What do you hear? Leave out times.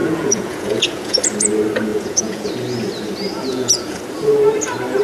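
Small songbirds calling: short high chirps and a few sharp ticks.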